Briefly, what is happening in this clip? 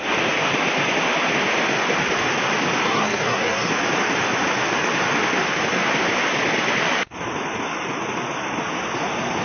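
Steady rushing of a fast-flowing river over rapids, with two brief dropouts.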